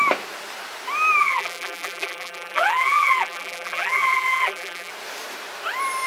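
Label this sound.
kitten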